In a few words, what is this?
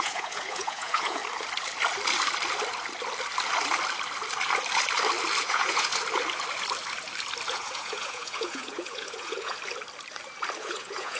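water splashing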